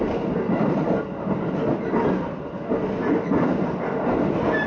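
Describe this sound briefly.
Electric commuter train running, heard from inside the passenger car: a steady rumble of wheels on the rails with repeated sharp clacks over rail joints.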